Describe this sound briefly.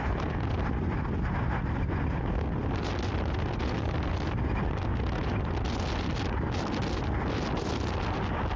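Loud, steady wind buffeting the microphone of a camera riding on a moving car, over the road and traffic noise of the drive.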